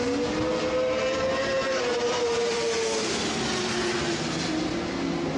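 Several distant racing engines running hard around the circuit, their notes overlapping. One dips sharply and recovers near the start, and the main note drops in pitch about three and a half seconds in.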